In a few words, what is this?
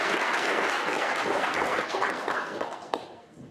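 applause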